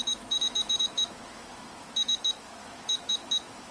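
Futaba T14SG radio transmitter beeping as its touch-sensor dial is scrolled through the menu. Short, high beeps come in a quick run over the first second or so, then in two groups of three.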